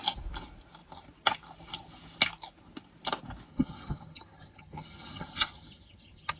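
A person biting into a small cake and chewing it close to the microphone, with a handful of short, sharp wet mouth clicks and smacks.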